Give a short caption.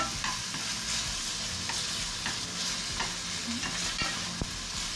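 Chicken pieces sizzling in hot oil in a frying pan as they are stir-fried: a steady hiss with irregular sharp clicks of the utensil against the pan.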